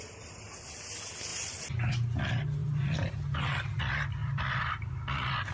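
Dachshund play-growling over a toy held in its mouth: a loud, low, continuous growl with a rhythmic pulse about twice a second, starting suddenly about two seconds in.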